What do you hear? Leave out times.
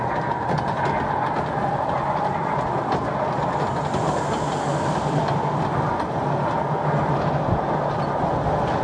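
Kiddie track train ride running round its small oval rail track: a steady whine with scattered clicks from the wheels on the track.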